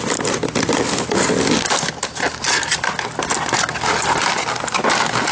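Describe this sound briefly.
Cardboard toy box and its clear plastic window film crinkling and crackling as the box is opened by hand, in many small irregular crackles.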